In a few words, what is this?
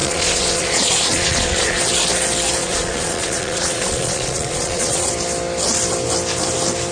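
pressure washer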